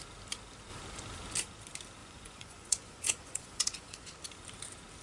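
Paper being handled: a few faint, scattered crisp clicks and rustles as a paper greeting banner backed with foam adhesive dots is fitted and pressed onto a card.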